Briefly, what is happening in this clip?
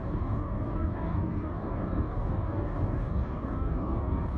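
Steady road noise heard inside a moving car's cabin: the low rumble of the engine and tyres on the asphalt, without change in pace.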